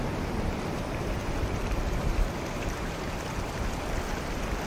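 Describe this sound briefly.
Shallow beach surf washing in over the sand: a steady rushing of small waves.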